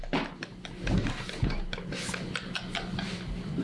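A man and a woman laughing hard in breathless bursts without words, with scattered sharp knocks and clicks.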